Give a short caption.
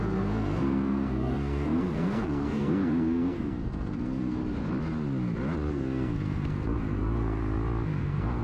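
Motocross bike engine heard from the rider's seat, revving up and dropping back over and over as the throttle is opened and closed through the corners and straights of a dirt track.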